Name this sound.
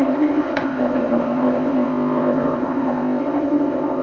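race engine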